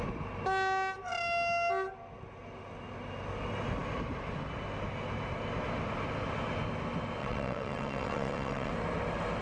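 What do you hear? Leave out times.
Class 218 diesel-hydraulic locomotive running steadily under load as it hauls a dead ICE 1 train set.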